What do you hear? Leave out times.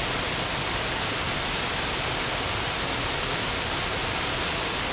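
Waterfall rushing steadily as a river spills over a low dam and runs through rocky rapids below, an even hiss that does not change.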